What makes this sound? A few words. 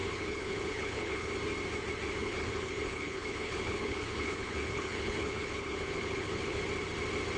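motorcycle engine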